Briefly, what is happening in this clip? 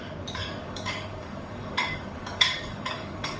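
A spoon tapping and scraping against a bowl while custard is spooned out.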